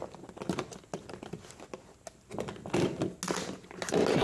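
Hands handling bagged cable accessories in a cardboard box: light scattered clicks and taps, then louder crinkling rustles of plastic packaging about three seconds in and again near the end.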